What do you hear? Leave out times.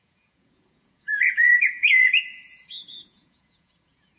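A songbird singing.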